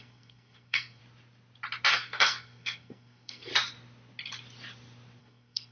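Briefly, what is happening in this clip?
Metal backdrop-stand hardware clinking and knocking as the crossbar pipe is slid onto the stand's threaded top: a run of irregular sharp clicks and short clatters.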